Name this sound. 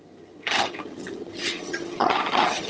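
hand movements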